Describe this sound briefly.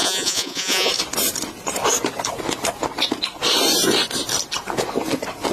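Close-up eating of whipped-cream-topped strawberries.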